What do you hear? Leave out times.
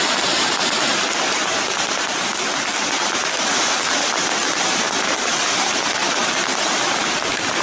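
Light rain pattering steadily: an even hiss dense with small ticks.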